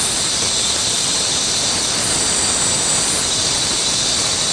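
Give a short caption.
Vertical bandsaw blade cutting thin 52100 carbon steel sheet for a knife blank. It makes a steady high hiss with a thin, high whine that wavers up and down as the steel is fed into the blade.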